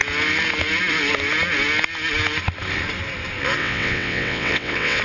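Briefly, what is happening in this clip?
KTM 250SX two-stroke motocross bike's engine under race throttle, revving up and down over and over as the rider shifts and rolls on and off through the track.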